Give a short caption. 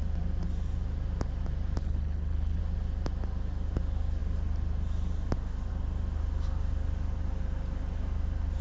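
Car cabin sound: a steady low hum while the car waits at a red light.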